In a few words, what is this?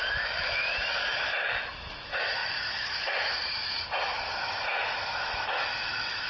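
model train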